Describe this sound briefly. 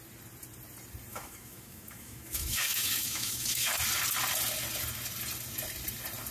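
Egg-battered, floured beef slices laid into a hot oiled frying pan, sizzling loudly.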